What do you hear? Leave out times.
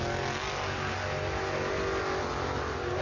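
Max-D monster truck's supercharged V8 engine revving and running hard under throttle, its pitch gliding up and down, over a constant deep rumble.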